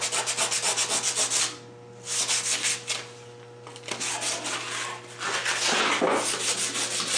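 Rapid back-and-forth hand sanding of a mini bike's chrome chain guard, about five strokes a second, with two short pauses in the first half. The chrome is being scuffed so that paint will stick.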